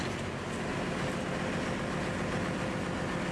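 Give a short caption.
Steady drone of a ship's engine-room machinery running.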